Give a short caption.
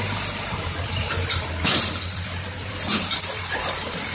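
Six-wheel dump truck diesel engine running, its level rising and falling as the truck pulls through loose dirt.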